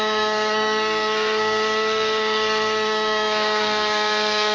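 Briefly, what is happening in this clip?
Engine of an RC aerobatic model plane running steadily at high revs, heard from a camera mounted in its cockpit.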